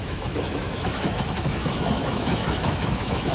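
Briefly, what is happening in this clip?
Passenger express train passing through a station, its wheels clattering over the rail joints in a steady run of clicks.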